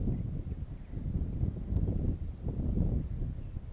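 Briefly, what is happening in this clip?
Wind buffeting a body-worn action-camera microphone, a low rumble that swells and drops in uneven gusts, with faint bird chirps now and then.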